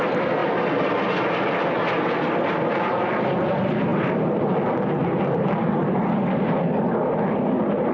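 Saab 35 Draken jet fighter flying a display, its single turbojet giving a loud, steady jet roar.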